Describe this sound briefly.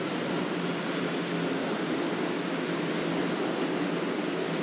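Kawasaki-built R211A subway train pulling out of an underground station, its wheels running steadily on the rails with a clickety-clack from the track.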